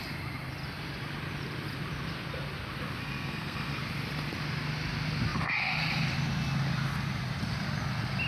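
Outdoor ambience: a steady low hum of distant traffic, with one loud bird call about five and a half seconds in and a short chirp near the end.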